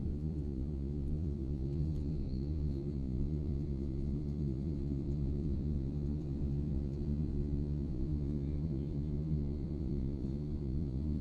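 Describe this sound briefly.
Steady jet airliner cabin drone: engine and airflow noise heard from inside the passenger cabin, deep and even, with a faint steady high whine above it.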